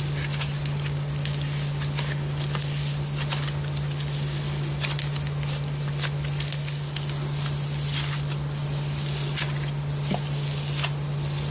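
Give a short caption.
Pink slime being squeezed, kneaded and pulled by hand through fake snow powder: soft crackling and squishing with scattered sharp little pops, over a steady low hum.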